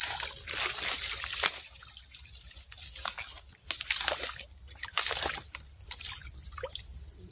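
Footsteps crunching through dry leaf litter and brushing past undergrowth, in irregular bursts, over a steady high-pitched insect drone.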